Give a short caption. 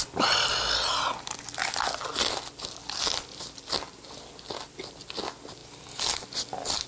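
Close-miked eating: a person crunching and chewing a mouthful of a raw napa-cabbage leaf wrapped around gwamegi (dried herring), with many separate crisp crunches.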